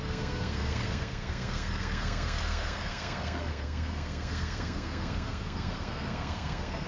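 Vehicle engine running at low speed on a rough dirt track, a steady low drone under a continuous rushing noise.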